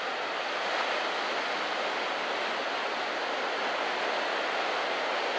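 Surf breaking on a sandy beach: a steady, even wash of waves.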